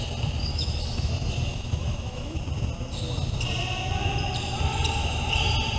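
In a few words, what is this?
sneaker squeak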